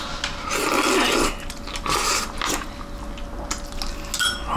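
A person chewing a mouthful of roe-filled sandfish from a spicy stew, the roe crunching. There is a louder noisy mouth sound about a second in, and a few sharp clicks of a metal spoon near the end.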